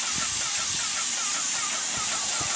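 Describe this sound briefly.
Graco airless paint sprayer gun on an extension pole spraying paint.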